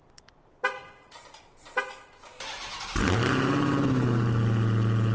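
Two short horn chirps from a Dodge Charger SRT Hellcat as it is remote-started. About three seconds in, its supercharged 6.2-litre HEMI V8 cranks and fires on a cold start, flaring up briefly before settling into a loud, steady high idle.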